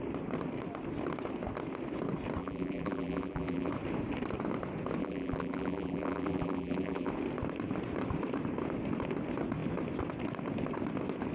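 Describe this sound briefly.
Aerial fireworks bursting in quick succession: a dense, unbroken stream of bangs and crackling.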